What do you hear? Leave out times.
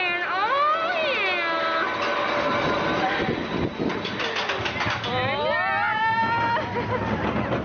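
Junior roller coaster car running along its track with a steady rush and rattle.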